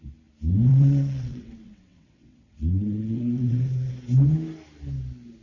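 2008 Dodge Avenger engine revved from idle through a motorcycle muffler fitted in place of the stock muffler, with a beefy exhaust note: a quick blip about half a second in, a longer rev held for about a second and a half from two and a half seconds in, then two short blips, dropping back to idle between each.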